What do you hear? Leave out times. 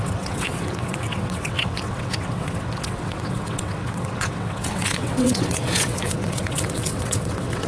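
Kittens eating wet cat food close to the microphone: irregular small clicks and smacks of chewing, with one kitten grinding his teeth as he eats.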